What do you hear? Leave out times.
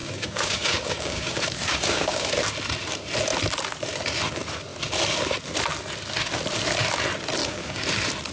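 Grainy charcoal cakes crumbled by hand over a tub of water: a continuous gritty crunching and crackling made of many small sharp cracks.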